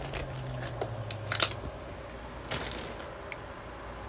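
Toys and packaging being handled close to the microphone: light rustling with a few sharp clicks, the loudest about one and a half seconds in.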